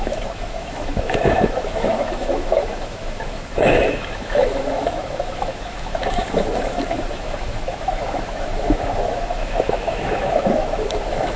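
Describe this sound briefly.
Water gurgling and sloshing around a GoPro camera held underwater, muffled through its waterproof housing, with a few sharp knocks.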